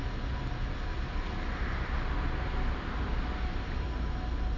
建功二路46巷, East Dist., Hsinchu City - Community small park
in the Community small park, Ambulance sound, traffic sound, Binaural recordings, Sony PCM D100+ Soundman OKM II
East District, Hsinchu City, Taiwan, 6 October 2017